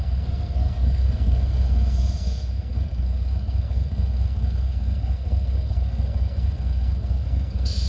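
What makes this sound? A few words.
motorcycle engine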